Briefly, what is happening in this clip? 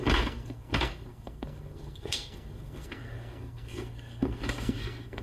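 Plastic push-type trim fasteners being pried out with a trim removal tool.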